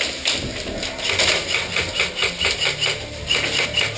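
Airsoft rifle firing a rapid string of sharp clicking shots, about six a second, starting about a second in, after a few single snaps.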